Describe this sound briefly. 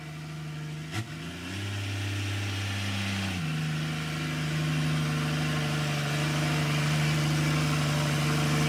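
Pickup truck engine running loud with a steady, droning tone.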